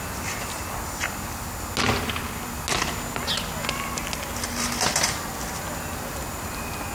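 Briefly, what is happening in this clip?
A leather American football bouncing on concrete: three sharp slaps.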